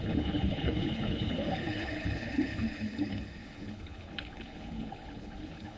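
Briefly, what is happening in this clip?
Underwater sound picked up by the camera: a low rumbling wash of water with scattered clicks and faint high-pitched tones.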